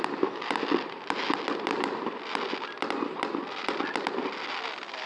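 Aerial fireworks bursting overhead: a rapid, irregular string of sharp bangs and cracks, several a second.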